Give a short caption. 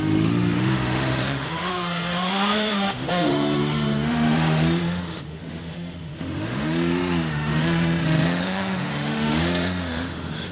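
Small motocross bike engines revving hard as the bikes race through the course, with the pitch climbing and dropping again and again as they accelerate and shift; several bikes overlap.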